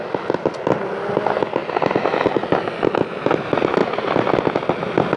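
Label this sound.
fireworks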